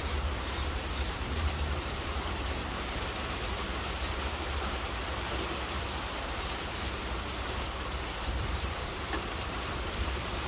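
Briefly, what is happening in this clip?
Steady rain falling on surfaces.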